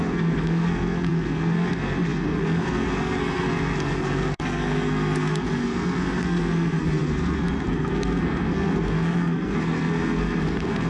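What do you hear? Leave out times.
Race car engine heard from inside its roll-caged cockpit, running loud and steady at low speed, its pitch drifting gently up and down.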